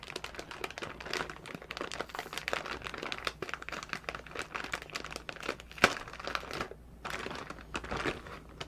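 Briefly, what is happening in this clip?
Plastic anti-static shielding bag crinkling and crackling as it is handled and a graphics card is pulled out of it.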